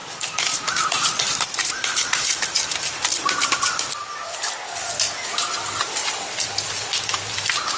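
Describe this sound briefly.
Hands working craft materials in a build: a busy run of irregular crisp clicks, snips and rustles.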